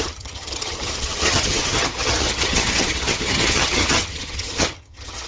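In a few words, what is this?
plastic packaging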